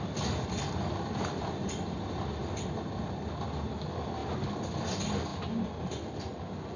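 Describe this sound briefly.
Inside a moving PAZ 320405-04 city bus: the engine's steady low rumble with rattles and knocks from the body and fittings.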